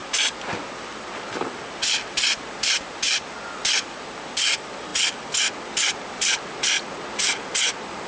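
Aerosol spray-paint can of white paint, sprayed in about fifteen short hissing bursts, roughly two a second, with one pause of about a second and a half near the start.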